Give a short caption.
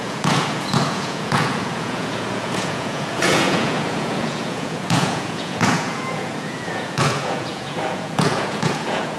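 Basketball bouncing on a concrete court as it is dribbled: short, sharp bangs at uneven spacing, sometimes two or three close together.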